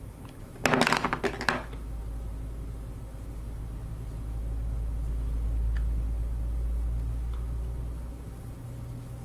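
A brief rattling clatter of small hard makeup containers being handled about a second in, followed by a low rumble that swells and fades.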